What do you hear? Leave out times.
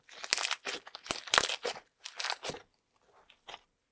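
Fluffy slime studded with foam beads being squeezed, poked and pressed by hand.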